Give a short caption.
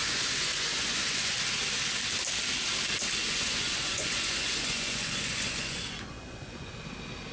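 N-gauge model train running around a track loop: a steady high hiss of the wheels on the rails, with clusters of sharp clicks as the cars run over the track joints.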